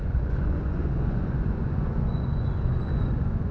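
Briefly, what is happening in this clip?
Steady low rumble of a motorcycle riding in slow, dense road traffic.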